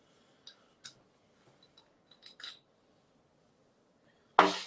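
A few faint clicks and taps of a phone being handled, then near the end a short, loud vocal burst from a man.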